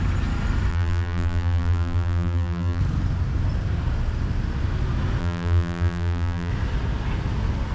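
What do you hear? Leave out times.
Street traffic: a steady rumble of passing vehicles.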